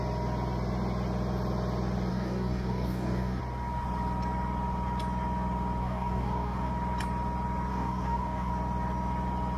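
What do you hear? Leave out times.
Kubota BX23S compact tractor's three-cylinder diesel engine idling steadily.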